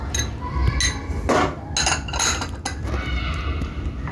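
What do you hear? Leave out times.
A metal spoon clinking and tapping against a glass mixing bowl and small ceramic dishes as pieces of cut fruit are scraped and dropped in: scattered, irregular sharp clinks.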